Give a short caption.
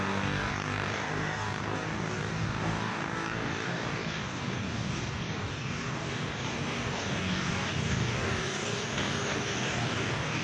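Busy street traffic, mostly motorbikes with some cars, their engines running as they pass.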